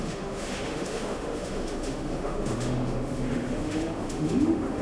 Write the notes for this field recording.
Sitting on a bench at the Aranda De La Parra hospital and then walking through various areas of the ground floor / first floor. I made this recording on march 19th, 2022, at 1:04 p.m. I used a Tascam DR-05X with its built-in microphones. Original Recording: Type: Stereo, Esta grabación la hice el 19 de marzo de 2022 a las 13:04 horas. Usé un Tascam DR-05X con sus micrófonos incorporados.